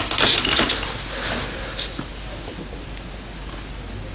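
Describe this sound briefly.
A kitten batting a small ball across a carpet.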